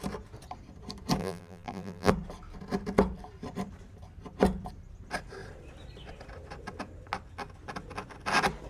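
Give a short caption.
A steel chisel pushed by hand through wood, paring and splitting waste out of a joint: an irregular string of short cutting and scraping strokes.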